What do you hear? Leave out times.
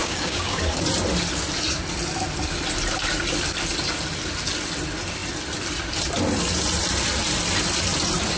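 Tap water running into a stainless-steel sink while gonggong sea snails (dog conch) are rinsed in a metal strainer and pot.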